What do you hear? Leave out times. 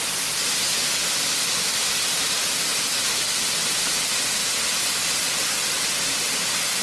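Steady rushing hiss of water from a partly frozen waterfall, falling behind hanging icicles onto an ice cone below.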